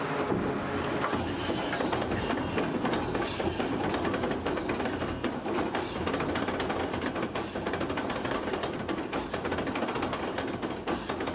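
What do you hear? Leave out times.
A Type 69-II tank's 38.8-litre V12 diesel engine running loud in its open engine bay, on its first start after 29 years.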